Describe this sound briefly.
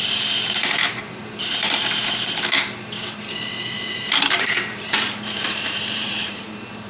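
Homemade Skittles sorting machine running its sorting cycle.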